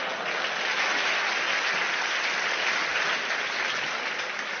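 Live stand-up comedy audience applauding after the closing punchline, a steady clapping that eases slightly near the end.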